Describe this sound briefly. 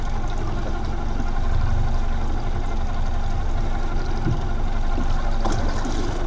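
Steady low mechanical hum and rumble aboard a small fishing boat at sea, with a faint wash of water.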